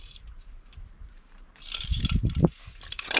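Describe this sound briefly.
Handling noise from a fishing rod and its line.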